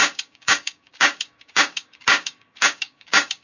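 Lawman die-cast metal cap revolver firing a 12-shot ring of caps, one sharp crack about every half second, nine in a row. Every cap goes off without a misfire.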